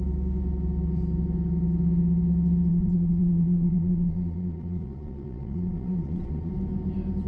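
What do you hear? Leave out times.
Cabin noise inside an Airbus A320-232 with IAE V2500 engines: a steady low drone with humming tones that slowly shift in pitch, and a few faint clicks.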